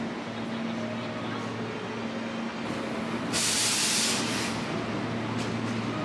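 Hankyu 8000 series electric train standing at the platform with a steady hum from its onboard equipment; about three and a half seconds in, a short loud hiss of compressed air lasting under a second.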